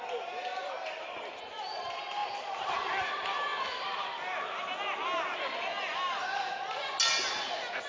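Voices of a crowd talking in a large hall, then about seven seconds in a single short strike of the boxing ring bell, signalling the start of round two.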